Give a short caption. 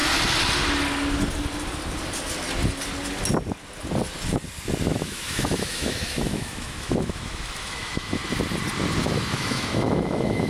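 Wind buffeting the microphone of a camera riding on a moving bicycle, with the rumble and knocks of the ride over the road surface and passing street traffic.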